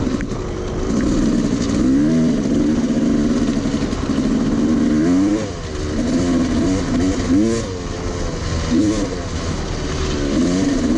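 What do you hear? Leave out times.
Dirt bike engine being ridden, its pitch rising and falling again and again as the throttle is opened and closed.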